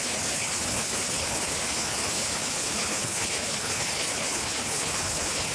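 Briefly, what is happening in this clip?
Water cascading over low sandstone ledges of a natural waterfall into shallow pools: a loud, steady rushing roar with no breaks.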